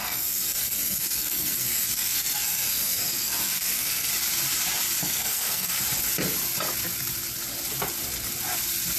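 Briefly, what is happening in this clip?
Couscous and stew sizzling in a hot frying pan as they are stirred together with a wooden spoon.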